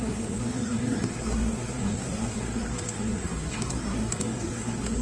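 Steady low electrical hum of the room with a few faint, sharp ticks scattered through it.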